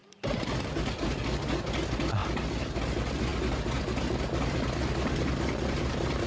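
Engines of a large-scale radio-controlled model Douglas DC-3 running steadily on the ground, starting abruptly just under half a second in, with one sharp knock about two seconds in.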